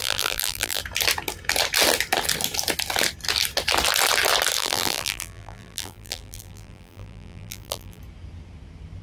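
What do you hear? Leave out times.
Foil wrapper of a blind-box toy being handled and torn open: scattered bursts of crinkling.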